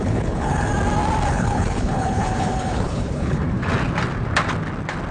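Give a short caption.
Steel roller coaster train, Millennium Force, rumbling along its track with rushing wind.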